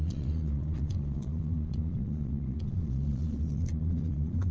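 Steady low rumble of a car driving, heard from inside the cabin: engine and road noise, with a few faint scattered clicks.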